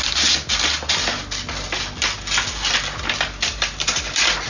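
Scissors cutting through a sheet of paper: a series of irregular crisp snips, the sharpest about four and a half seconds in.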